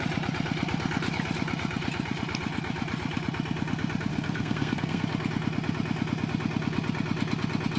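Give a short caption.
Kubota RT120 walking tractor's single-cylinder diesel engine running steadily with rapid, even firing pulses.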